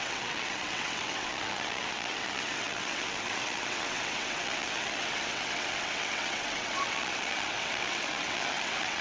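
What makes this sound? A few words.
waterfall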